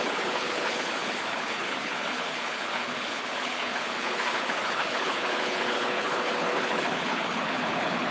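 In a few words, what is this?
ferry engine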